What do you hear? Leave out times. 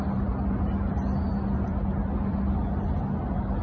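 Steady low rumble of motor traffic with a constant low hum.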